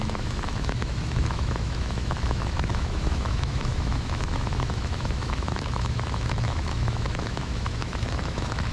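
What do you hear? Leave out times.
Heavy rain falling steadily on a pond and grassy bank, a dense, even hiss of drops.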